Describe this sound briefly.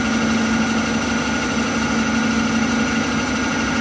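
CNC milling machine spindle running at a steady speed, spinning a small workpiece in its collet for lathe-style turning: a steady machine hum with a constant high tone over it.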